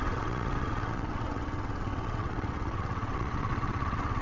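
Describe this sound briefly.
Motorcycle engine running steadily under way, heard from the rider's own bike.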